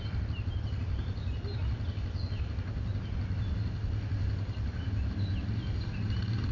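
Engine idling low in the background, with birds chirping now and then in the woods; the idle grows louder near the end.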